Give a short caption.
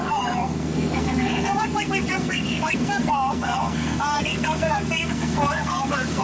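A voice talking through the boat's loudspeaker, over a steady low hum from the tour boat's motor.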